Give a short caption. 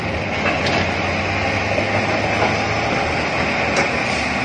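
Excavator diesel engine running steadily under load with hydraulic whine, and scattered knocks as the bucket works and soil drops into a dump truck's bed.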